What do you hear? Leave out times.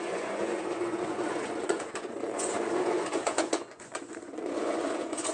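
A Craftsman 524 two-stage snowblower being pushed by hand over an asphalt driveway: its tyres rolling and the machine rattling steadily, louder as it comes closer.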